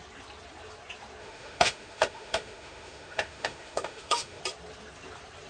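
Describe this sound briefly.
Eating utensil clinking and scraping against a pot while mixed rice is stirred and eaten from it.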